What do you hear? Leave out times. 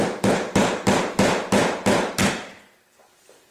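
Hammer blows on a nail being driven through a smashed iPod touch into a wooden block.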